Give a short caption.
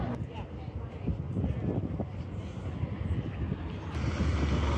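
Busy city-street ambience: background chatter of passers-by and traffic noise.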